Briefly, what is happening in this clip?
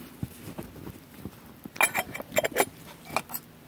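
A metal camp pot's lid clinking against the rim as it is lifted off.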